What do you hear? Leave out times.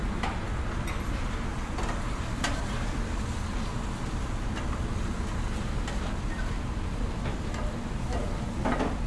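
Thin layer of beaten egg sizzling steadily on a hot steel griddle.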